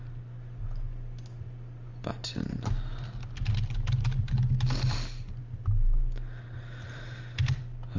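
Computer keyboard typing: scattered keystrokes in short runs over a steady low hum, with one louder thump about six seconds in.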